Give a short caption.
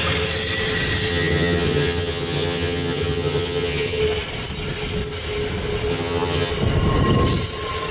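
Amtrak passenger coaches rolling past, their wheels squealing in several high steady tones that shift from car to car over the rumble of the train, with a few sharp clicks from the rails.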